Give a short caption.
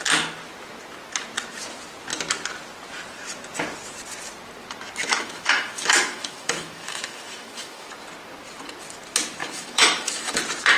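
Small plastic parts of a scale model car being handled and pressed together.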